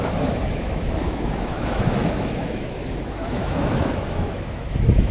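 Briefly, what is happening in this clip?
Small sea waves lapping and washing up onto a sandy shore in swells.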